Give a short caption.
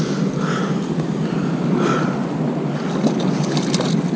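Steady wind and water noise while a hooked trout is played.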